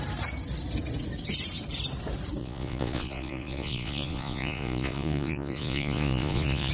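Many small caged birds chirping over one another in short, overlapping calls, over a steady low rumble.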